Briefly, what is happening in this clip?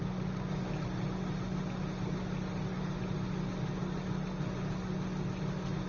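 An engine idling steadily, a low even hum that does not change.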